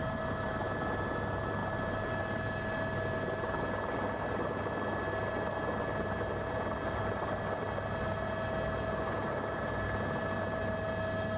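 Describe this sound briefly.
Helicopter engine and rotor running steadily as it comes in to land and touches down, heard from inside the cabin: a constant drone with a high whine on top.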